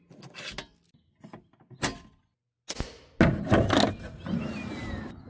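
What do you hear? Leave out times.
Small metal clicks and jingles of keys working a brass padlock. After a short break come louder plastic snaps as an enclosure latch is unclipped and double-pole circuit breakers are switched off, a run of sharp clicks and handling noise.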